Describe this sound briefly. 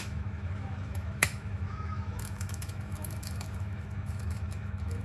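Knife tip clicking and cracking through quail eggshells as they are opened over a pot: scattered small sharp clicks.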